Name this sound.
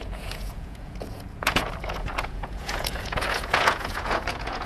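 paper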